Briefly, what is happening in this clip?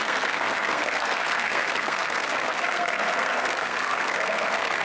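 Sustained audience applause, steady throughout.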